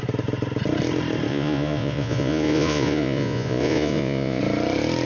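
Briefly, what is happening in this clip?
Dirt bike engine running on a trail ride, the revs rising and easing off again and again.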